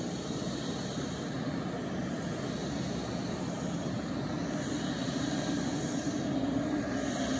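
Pilatus PC-12's single Pratt & Whitney PT6A turboprop running at taxi power. A steady propeller drone with a high whine above it, growing a little louder near the end.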